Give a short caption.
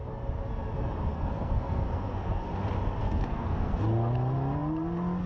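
Car driving along a road.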